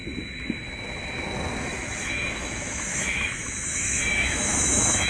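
Insects buzzing in a regular on-off pulse, about once or twice a second, that sets in about two seconds in and grows louder. Underneath runs a low, steady rumble.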